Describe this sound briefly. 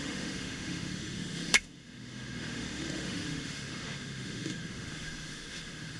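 Dirt bikes riding in a group: the nearest motorcycle engine rising and falling in pitch as the throttle is worked.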